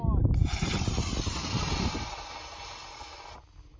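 Estes Saturn V model rocket's motor igniting about half a second in and burning with a loud rushing hiss for about three seconds, fading as the rocket climbs away, then cutting off near the end.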